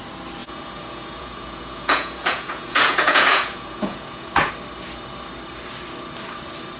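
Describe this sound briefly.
Kitchenware clattering.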